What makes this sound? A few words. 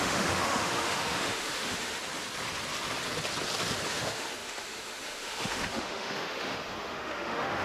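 ocean waves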